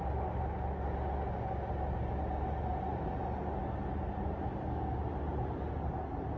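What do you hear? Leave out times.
Steady rumble and drone of a Singapore MRT train running, heard from inside the carriage.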